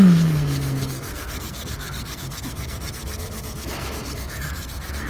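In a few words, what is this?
human voice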